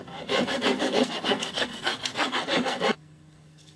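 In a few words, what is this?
rasp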